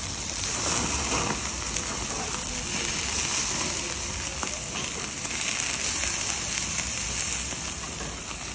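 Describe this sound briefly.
Seasoned chicken sizzling on a wire mesh grill over binchotan charcoal.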